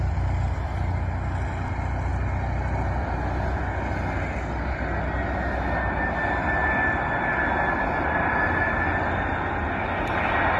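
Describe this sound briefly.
Airbus A340-312's four CFM56 turbofan engines on final approach: a steady jet rush with a thin, slightly gliding whine, growing brighter and a little louder as the jet nears touchdown.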